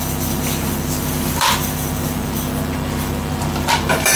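A few sharp clinks of a utensil against a steel kadai as sugar is poured into carrot halwa: one about one and a half seconds in and a small cluster near the end, over a low steady hum.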